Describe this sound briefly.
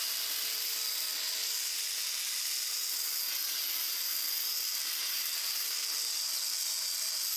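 Band saw running steadily as it cuts a wooden spoon blank out of a block of wood: a constant hiss with a steady hum beneath.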